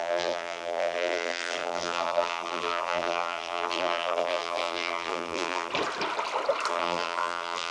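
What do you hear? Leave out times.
Stream water running and trickling steadily, with many small clicks and splashes mixed in.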